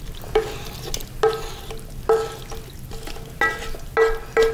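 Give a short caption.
Wooden spatula scraping curry out of a metal frying pan into a plastic container: a series of short scrapes and knocks, each leaving the pan ringing briefly.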